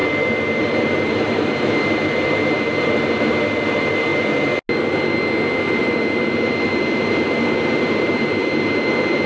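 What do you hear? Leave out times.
Vacuum hold-down blower of an AXYZ CNC router running with a steady, loud rush of air.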